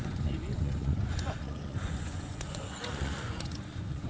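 Wind rumbling on the microphone and choppy lake water lapping against the boat's hull, with a faint steady hum underneath.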